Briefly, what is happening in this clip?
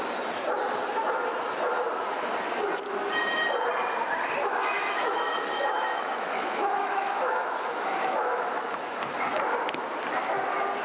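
Steady hubbub of a crowd of people talking, with dogs yipping and barking among it.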